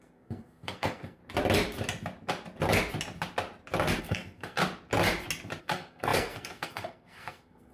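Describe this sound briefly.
Creative Memories Border Maker woven scallop punch cartridge stepped down a strip of cardstock.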